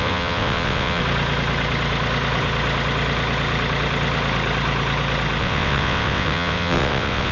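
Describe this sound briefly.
Diesel-era loader tractor engine running steadily at idle.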